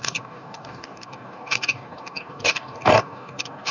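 Switches and sockets being fitted into a five-hole electrical switch board: scattered light clicks and knocks, with one sharper knock about three seconds in.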